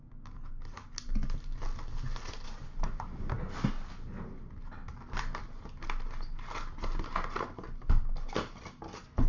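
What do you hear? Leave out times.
Trading card packs and their box being torn open by hand: wrappers and cardboard tearing and crinkling in irregular strokes.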